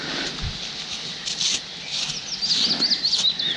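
A songbird singing a fast, high, warbling phrase through the second half. Faint scratchy rustles come from gloved hands rubbing soil off a dug-up metal buckle.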